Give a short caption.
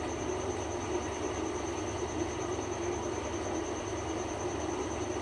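Steady background drone: an even hiss and hum with a constant high-pitched whine, unchanging throughout, with no parrot calls standing out.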